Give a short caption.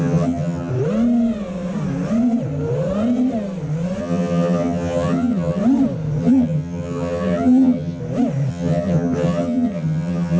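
FPV freestyle quadcopter's brushless motors and propellers whining in flight, the pitch rising and falling constantly as the throttle is worked.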